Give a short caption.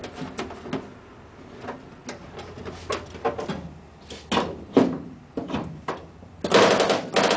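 Small metal tools and parts clinking and knocking on the aircraft's aluminium wing structure.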